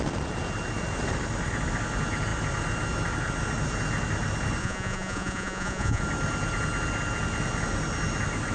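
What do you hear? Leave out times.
The 1998 GMC Sierra 3500HD's 6.5-litre V8 diesel idling steadily.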